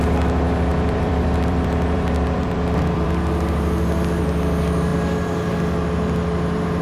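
Light aircraft's single piston engine and propeller running at a steady drone, heard from inside the cabin as the plane rolls along the tarmac. The engine note shifts slightly about three seconds in.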